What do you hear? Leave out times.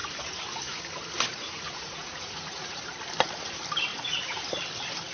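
A shallow stream trickling over rocks, with wet splashing and squelching as hands work crab mash in water.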